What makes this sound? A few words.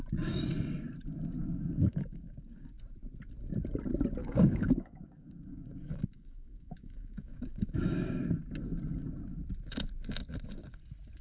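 water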